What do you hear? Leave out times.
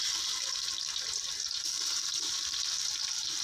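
Garlic paste hitting hot mustard oil in a pot and sizzling.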